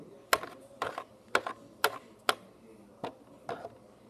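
A plastic My Little Pony figure tapped along the plastic floor of a toy playhouse as it is walked, making a series of sharp clicks about twice a second.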